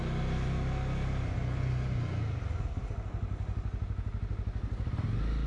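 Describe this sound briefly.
Honda CB300R's single-cylinder engine running under way on the road, heard from the rider's seat.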